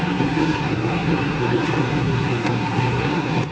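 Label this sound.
motor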